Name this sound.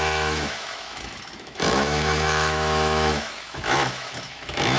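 chipping hammer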